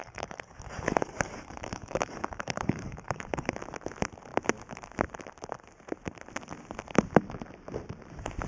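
Irregular water splashes and drips close to the microphone, a patter of sharp taps of uneven loudness over a steady wash.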